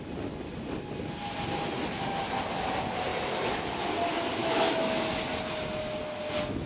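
Boeing 747-8F's four GEnx-2B turbofans at takeoff thrust as the freighter lifts off, a loud rushing noise with a single tone sliding slowly down in pitch as the jet passes. Loudest about four and a half seconds in.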